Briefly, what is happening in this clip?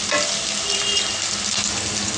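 Diced vegetables sizzling in hot oil in a non-stick kadai, stirred with a wooden spatula that scrapes and knocks against the pan at irregular moments.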